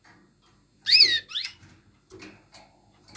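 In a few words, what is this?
canary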